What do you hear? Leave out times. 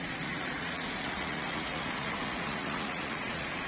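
Steady road traffic noise, with motorbikes and cars passing on a busy street.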